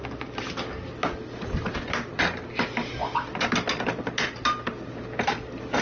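Metal wire door of a plastic pet carrier rattling and clicking as small hands fiddle with the wire and its latch: a string of sharp metallic clicks and knocks, thickest from about one and a half seconds in.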